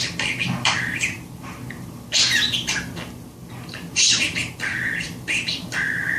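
Budgerigar chattering: a run of short warbles and chirps, with two loud, sharp squawks about two and four seconds in.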